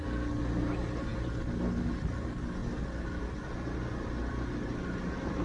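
Outboard motor on a small fishing boat running steadily at cruising speed while the boat is underway, a constant low engine hum.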